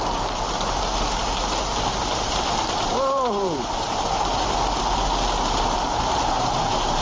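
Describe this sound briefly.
Heavy hail and rain pelting down, heard from inside a bus shelter: a loud, steady, dense patter of countless small impacts.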